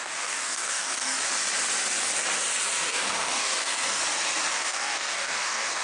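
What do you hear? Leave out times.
An Airbus A400M's four turboprop engines heard through steady rain hiss.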